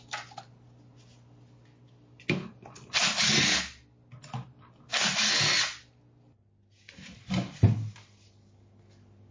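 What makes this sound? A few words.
power tool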